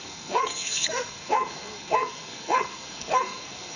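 Belgian Shepherd puppy barking in a steady string of short, high yelps, about seven evenly spaced ones, each rising and falling in pitch.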